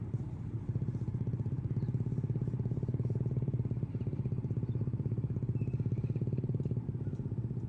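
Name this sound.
ferry engine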